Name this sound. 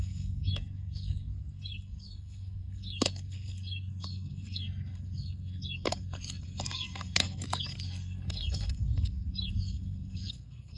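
bird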